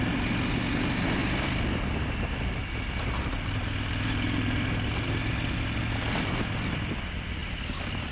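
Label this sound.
motorcycle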